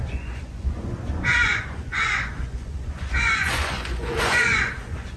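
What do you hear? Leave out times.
A bird calling faintly over and over.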